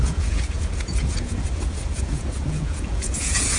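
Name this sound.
hair spray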